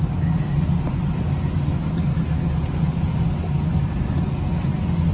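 Steady low background hum.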